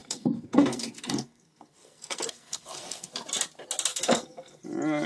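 Irregular handling clatter: knocks, scrapes and small metallic clinks as a lawnmower and tools are moved about, with no engine running.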